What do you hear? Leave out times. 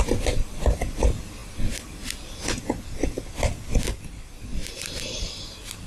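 Typing on a computer keyboard.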